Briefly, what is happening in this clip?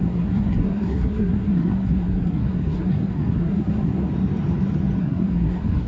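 Steady low rumble inside the cabin of a Boeing 737-800 during its landing rollout: CFM56-7B engines and the airframe rolling down the runway, with a faint steady whine.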